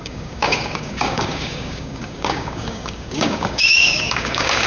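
Tennis ball struck back and forth in a rally, four sharp racket hits about a second apart, then a short high-pitched tone and the crowd breaking into applause at the end of the point.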